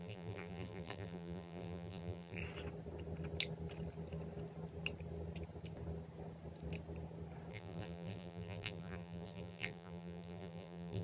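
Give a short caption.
Close-miked eating.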